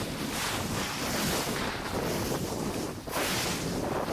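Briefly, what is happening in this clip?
Surf breaking and washing up a sand beach, mixed with wind buffeting the microphone, a loud steady rush that swells and eases with the waves.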